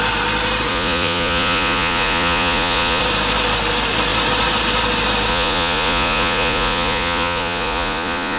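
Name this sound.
motorcycle engine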